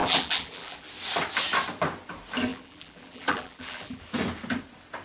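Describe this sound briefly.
Scattered knocks and clicks of flat-pack furniture panels and fittings being handled and fitted together by hand.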